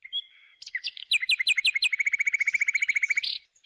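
A songbird singing: a brief whistled note, a run of about six down-slurred notes, then a fast, even trill of repeated high notes that stops suddenly about three and a half seconds in.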